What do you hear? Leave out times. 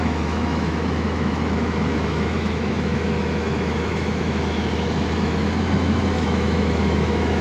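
Tata Hitachi EX200LC hydraulic excavator running steadily under load, its diesel engine droning, with broken rock grinding and clattering in the bucket.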